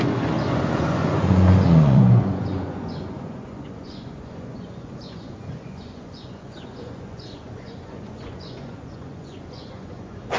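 A vehicle engine goes by and fades away within the first two and a half seconds. Then small birds chirp, short high chirps about twice a second over quiet outdoor ambience, with one sharp knock near the end.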